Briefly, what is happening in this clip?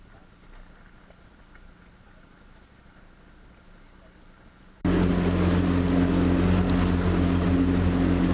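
A faint, muffled background.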